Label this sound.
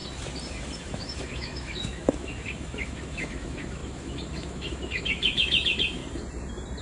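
bird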